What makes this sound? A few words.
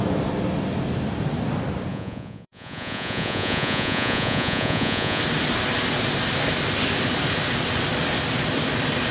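industrial noise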